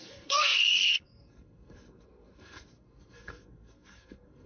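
A cat's short, loud cry lasting under a second, followed by faint soft rubbing and light ticks as a hand strokes a cat's fur.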